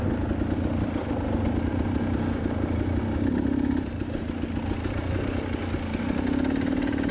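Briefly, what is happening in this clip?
KTM 300 TPI two-stroke dirt bike engine running at low speed on a rocky trail.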